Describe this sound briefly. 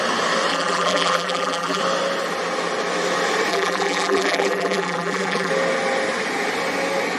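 JCB tracked excavator's diesel engine running steadily under working load as it digs, a constant drone with a few fixed tones over a noisy hiss.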